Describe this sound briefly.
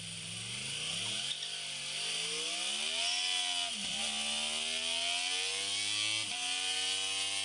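Yamaha YZF R1's inline-four engine, first revved in a few quick blips.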